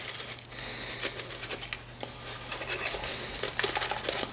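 Fingers scratching and picking at the charred bottom of a hollow paper displacer: small irregular crackles and rubbing of paper and burnt carbon.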